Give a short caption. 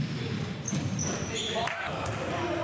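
Live indoor basketball game: a ball bouncing and dribbling on a hardwood gym floor, with repeated sharp knocks, short high squeaks and players' voices echoing in a large hall.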